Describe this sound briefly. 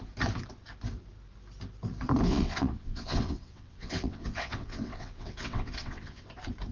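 Wooden spatula stirring thick caramel-chocolate sauce in a frying pan: irregular scraping and tapping against the pan.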